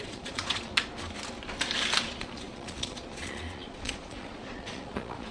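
Dry, papery onion skin crinkling and crackling as it is peeled off an onion by hand, in a string of small irregular clicks.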